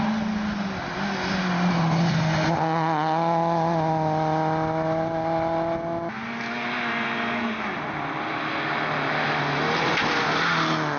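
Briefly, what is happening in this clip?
Small front-engined rally cars driven flat out past the camera one after another, each engine climbing in pitch under full throttle and dropping at every upshift or lift.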